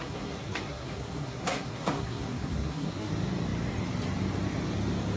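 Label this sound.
ladle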